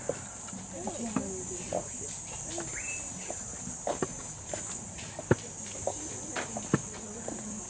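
Insects droning steadily at a high pitch, with scattered footsteps of a group walking on a dirt path and faint voices of the walkers.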